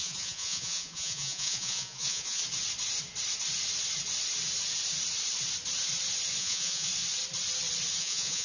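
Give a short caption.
Compressed-air paint spray gun hissing in trigger pulls.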